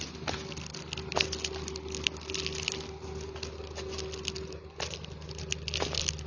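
Footsteps crunching and crackling through dry fallen leaves and twigs on a dirt trail, in irregular steps, over a faint steady hum.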